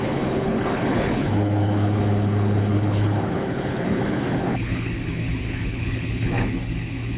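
A 3.2-inch indexable face mill on a CNC machine cutting 1045 steel at about 1,030 RPM: steady cutting noise with a low hum. About four seconds in, the sound changes abruptly to a 1.75-inch indexable drill boring into the workpiece, and a thin high whine comes in near the end.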